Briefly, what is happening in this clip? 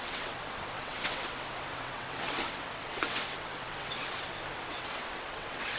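Shrub roots cracking and snapping as a rope-and-pulley pull slowly tips the bush out of the ground: scattered single sharp cracks.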